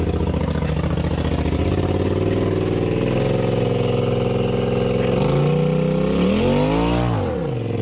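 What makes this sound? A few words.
UTV engine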